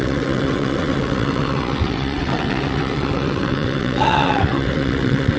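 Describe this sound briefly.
Flatbed tow truck engine running steadily at idle while it drives the hydraulics that level the bed under the loaded car.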